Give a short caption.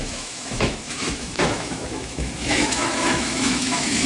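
Burger patties sizzling on a gas barbecue grill.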